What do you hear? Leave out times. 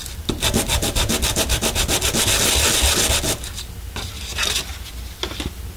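Small Teflon (PTFE) block rubbed back and forth on a sheet of sandpaper to rough its surface for bonding.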